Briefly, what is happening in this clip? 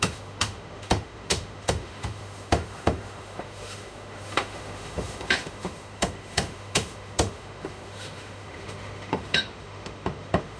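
Heavy Chinese cleaver chopping a cooked Zhanjiang chicken on a thick round wooden chopping block.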